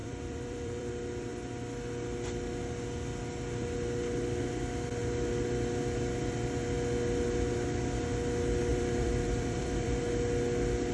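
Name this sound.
hum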